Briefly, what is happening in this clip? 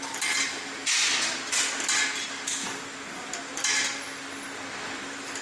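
Cloth bag vending machine being operated.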